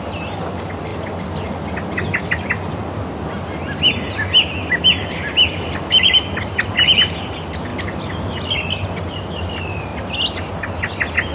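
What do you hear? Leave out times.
Several songbirds singing.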